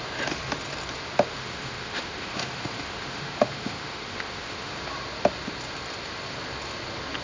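Computer mouse clicking: a handful of short sharp clicks, three of them clearly louder and about two seconds apart, over a steady background hiss.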